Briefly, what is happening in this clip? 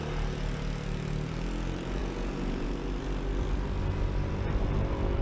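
Motor scooter converted to a petrol-electric hybrid, running along a road with its engine's steady drone.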